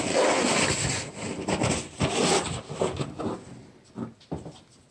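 Rustling and rubbing as paint supplies are handled, dense for about three seconds, then thinning to a few soft taps.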